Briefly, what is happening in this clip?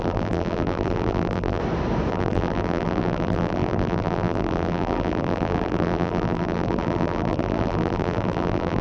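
Steady, even rumble of distant city traffic at night, with a faint low hum running underneath.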